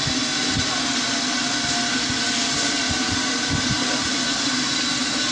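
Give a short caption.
Flour-coated chicken pieces deep-frying in a wok of hot oil: a steady sizzle, with irregular soft low thumps throughout.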